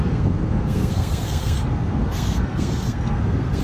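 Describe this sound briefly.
Aerosol spray paint cans hissing in about six short bursts.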